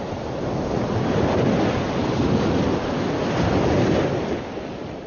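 Rushing, surf-like water noise that swells twice and eases off near the end.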